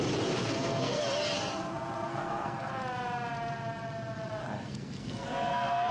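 Flamethrower fire rushing out and burning, then a shrill creature shriek of several stacked tones that bends downward and breaks off about four and a half seconds in, then starts again louder near the end.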